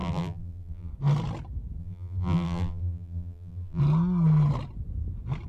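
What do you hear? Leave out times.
Male lion roaring: a bout of several long, loud roars.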